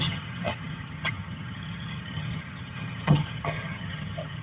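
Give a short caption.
Rubber balloons bursting in the heat of a fire of burning dry leaves.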